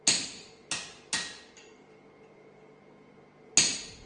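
Hammer blows on a handled hot punch, forged from coil spring steel, driving it into red-hot steel flat bar on an anvil to punch a hole: sharp metallic strikes that ring briefly. There are three strikes in the first second and a half, then a pause, then two more near the end.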